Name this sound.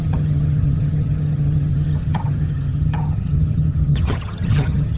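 fish splash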